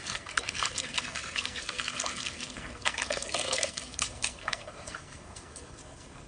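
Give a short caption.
Hands sloshing and rubbing diced aloe vera gel in a basin of water, in repeated bursts of splashing and trickling.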